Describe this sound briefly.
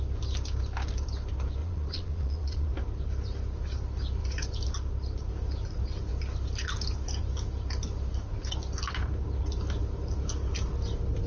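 Close-up chewing and crunching of dried fruit, with many scattered crisp crackles.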